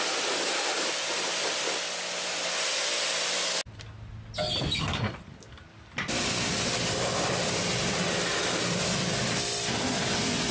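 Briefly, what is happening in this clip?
Pressure washer jet spraying hard against a truck's undercarriage and wheel well: a loud, steady hiss of water.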